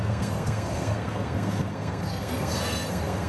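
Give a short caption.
Loaded freight train of tank cars rolling past, a steady rumble and clatter of wheels on the rails, with high-pitched wheel squeal from the curve coming and going.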